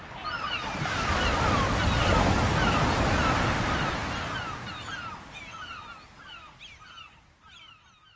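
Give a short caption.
A flock of birds calling, many short falling calls overlapping, like geese honking.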